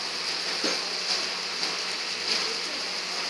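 Chili paneer sauce with onions and capsicum sizzling steadily in a stainless steel pan over the gas flame, with one light knock about half a second in.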